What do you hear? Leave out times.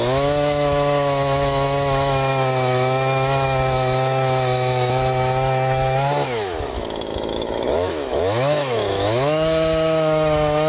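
Husqvarna 340 two-stroke chainsaw, bored out from 41 cc to 51 cc, running at high revs with its bar in a log.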